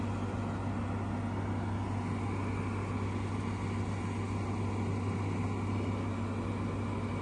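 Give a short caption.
8070 combine harvester's diesel engine running steadily while it unloads rice grain through its unloading auger.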